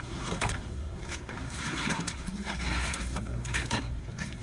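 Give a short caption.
Footsteps, clanks and knocks of someone walking around and climbing onto a Caterpillar grader and into its cab.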